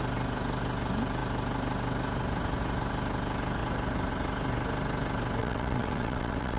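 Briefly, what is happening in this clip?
Safari vehicle's engine idling steadily.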